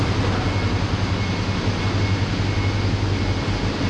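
Automatic curry puff making machine running with a steady low machine hum.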